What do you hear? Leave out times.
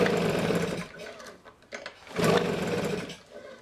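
Husqvarna 150BT leaf blower's 50 cc two-stroke engine being pull-started.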